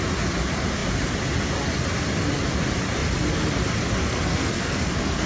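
Sol Duc Falls, a waterfall pouring in several channels into a narrow rock gorge, making a steady, even rush of falling water.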